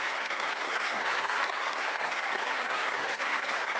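A large audience applauding, many hands clapping at once in a steady, even roar of claps.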